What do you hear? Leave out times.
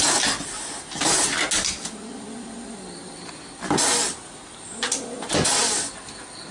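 A dog and a kitten face off through a car's side window, the dog pawing at the door: five short breathy bursts of noise.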